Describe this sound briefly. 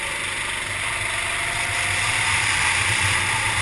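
Go-kart engine heard from on board while lapping, its pitch rising and falling as it revs up on the straights and drops off into the corners, with wind rushing over the microphone.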